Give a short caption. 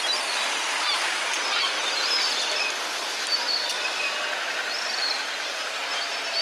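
Blackpool double-deck tram 718 running along the promenade track: a steady noise of steel wheels on rail, with scattered short, high squeaks over it.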